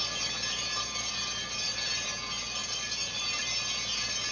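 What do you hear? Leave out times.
Borewell drilling rig running loud and steady, its engine and air compressor whining and droning while compressed air blows muddy water up out of the bore in a continuous splashing gush: the bore has struck water.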